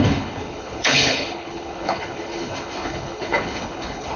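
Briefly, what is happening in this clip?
Hands working inside a steel ute tailgate's latch mechanism.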